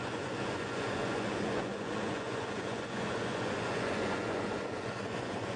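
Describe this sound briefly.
Light aircraft's piston engine and propeller droning steadily in cruise, heard from inside the cabin.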